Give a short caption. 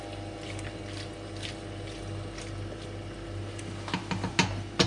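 Cut squid cooking in its own juices in a stainless steel pot, stirred with a wooden spoon: wet bubbling and squishing, with scattered sharp knocks of the spoon against the pot. A steady low hum runs underneath.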